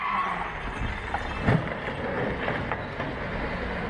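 Dashcam audio of a street car crash: road and engine noise, with one sharp impact bang about one and a half seconds in and a few lighter knocks after it.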